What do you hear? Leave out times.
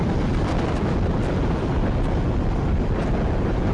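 Container wagons of a freight train rushing past close by, a loud steady rumble of wheels and rails.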